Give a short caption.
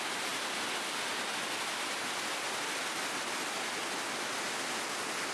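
Steady rush of the Köprüçay River in strong winter flow, white water churning over rapids.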